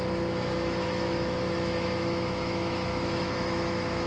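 A steady machine hum holding several fixed tones over a low noise, unchanging throughout.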